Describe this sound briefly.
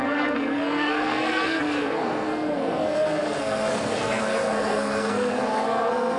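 A pack of dwarf race cars, small coupes powered by motorcycle engines, racing on a dirt oval: several engines at once, revving up and down, their pitch continually rising and falling as the cars run through the corners and straights and pass by.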